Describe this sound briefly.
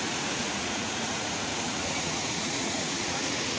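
Steady rush of water tumbling down a small rocky waterfall cascade into a river pool, an even, unbroken noise.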